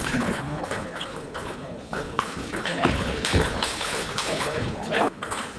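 A table tennis rally: the ball is struck back and forth by rackets and bounces on the table in a quick run of sharp clicks. People can be heard talking in the background throughout.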